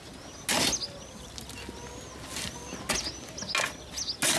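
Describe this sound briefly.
A shovel blade striking and scraping into dry, stony soil: about eight short, sharp strikes at an uneven pace.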